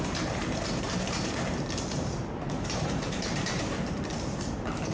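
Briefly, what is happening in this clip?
Wire balloon whisk beating thick cheesecake batter in a stainless steel bowl: a steady run of quick clicks and scrapes as the wires strike the metal.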